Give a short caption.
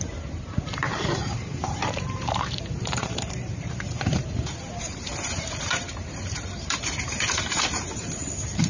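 Lentils boiling in an iron wok over a wood fire, with scattered clicks and crackles.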